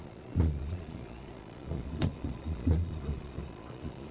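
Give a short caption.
7 train subway car running, heard from inside the car.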